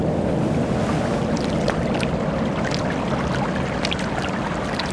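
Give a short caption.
Water ambience.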